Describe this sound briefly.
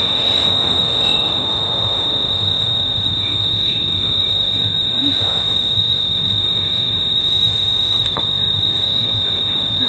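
Crickets trilling in one continuous high-pitched tone, with a faint low hum underneath.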